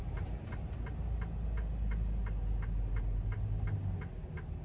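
Semi-truck's diesel engine running at low speed while the truck turns in, with the turn signal ticking steadily at nearly four ticks a second.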